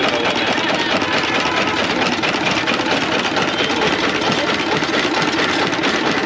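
Sugarcane juice crusher running, with a steady mechanical chatter as cane stalks are fed through its geared rollers to press out the juice.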